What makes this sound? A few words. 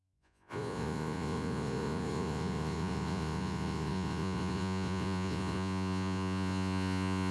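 blender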